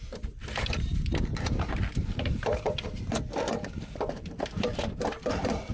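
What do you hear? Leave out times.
Repeated metallic clunks, knocks and scrapes as a heavy electric starter motor is worked up into place against the engine's flywheel housing, with wires and harness rattling around it.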